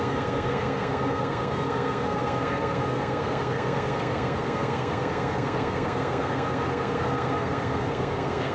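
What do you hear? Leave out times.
A train runs steadily with a pitched whine.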